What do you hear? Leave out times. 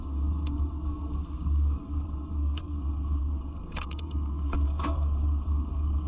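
Steady low rumble of a mountain bike rolling over brick paving, with wind buffeting the bike-mounted camera's microphone.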